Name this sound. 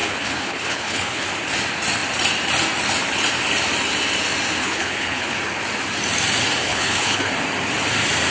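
tractor engine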